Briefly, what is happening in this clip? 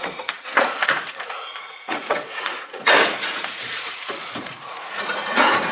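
Irregular knocks, clacks and scraping from someone moving about an empty room and handling things.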